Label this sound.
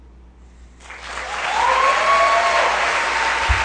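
audience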